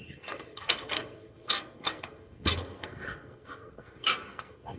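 Quarter-inch steel smoker door and its latch being handled: a few sharp metal clicks and knocks about a second apart, the loudest a dull thump near the middle.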